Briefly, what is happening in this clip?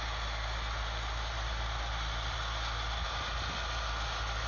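Zetor 9540 Turbo tractor's turbo diesel engine running steadily under load while pulling a 3 m disc harrow and seed drill, growing gradually louder as it approaches.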